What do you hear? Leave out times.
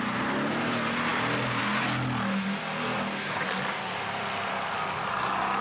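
Mercedes-AMG GT's twin-turbo V8 under hard acceleration.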